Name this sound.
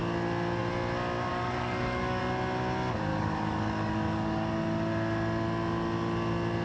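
race car engine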